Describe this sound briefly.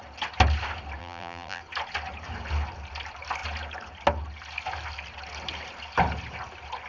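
River water rushing and splashing against a canoe's bow as it runs through a choppy, rippled stretch.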